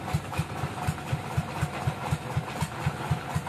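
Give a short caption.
Engine of a bandsaw mill running steadily.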